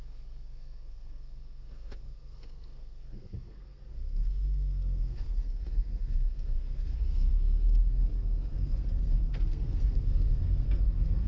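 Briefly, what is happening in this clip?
Inside a car: the engine idles with a steady low hum.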